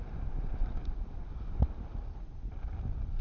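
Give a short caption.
Wind buffeting an action camera sealed in a waterproof case, a muffled, uneven low rumble.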